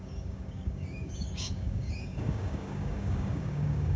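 Small birds chirping, with one loud, sharp squawk about one and a half seconds in. From about halfway, steady wind-and-surf noise with a low hum takes over.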